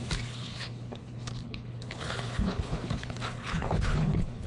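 Hands sliding and gathering phones, paper inserts and plastic sticker sheets off a tabletop: rustling and scraping with a few knocks, loudest in the last second or so.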